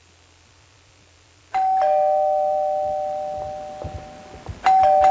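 Two-tone doorbell chime, a high note followed by a lower one, both left ringing for a few seconds. It is rung again near the end.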